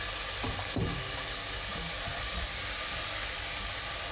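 Frozen peas sizzling on high heat in a pan with a little ghee, ginger and onion, being stirred with a silicone spatula; a single sharp knock of the spatula against the pan about a second in.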